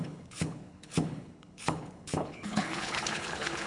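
Chinese cleaver chopping a potato into chunks on a wooden chopping board: five sharp strikes about half a second apart. About two-thirds of the way in, these give way to a steady bubbling of braised beef ribs simmering in sauce in a pot.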